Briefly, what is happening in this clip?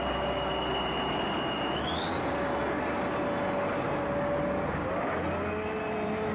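Kirovets K-701 tractor's big diesel engine running under load as the tractor drives off.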